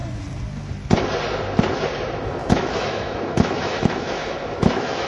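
AR-15-style carbines firing single shots: about seven sharp cracks, roughly a second apart, starting a little over half a second in, over a steady hiss.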